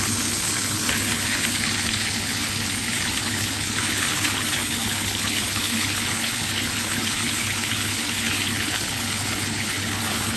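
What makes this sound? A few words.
frying pan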